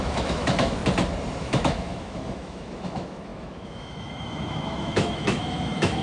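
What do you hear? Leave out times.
Keisei electric trains passing through a station one after another, wheels clattering over the rail joints.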